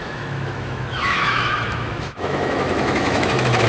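Street traffic with a small motor scooter engine running close by: a steady low engine hum, with a louder hiss of traffic from about a second in. The sound cuts out for an instant a little past halfway.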